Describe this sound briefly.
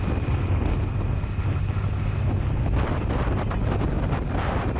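Kawasaki motorcycle with an Akrapovič exhaust running under way, its engine note rising and falling with throttle and gear changes, with wind rushing over the microphone.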